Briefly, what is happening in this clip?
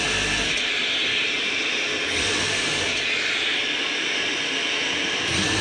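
Dust extractor running steadily while a cordless impact driver bores countersunk screw holes through plywood with a hex-shank drill cutter.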